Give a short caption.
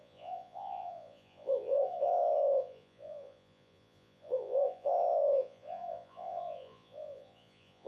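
Spotted dove cooing repeatedly.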